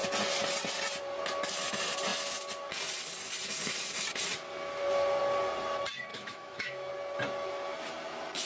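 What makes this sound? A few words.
welder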